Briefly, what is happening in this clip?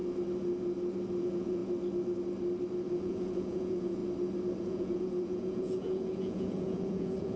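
Airbus A330-300's jet engines heard from inside the cabin.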